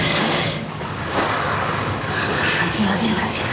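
A woman huffing and breathing hard, with short muttered words.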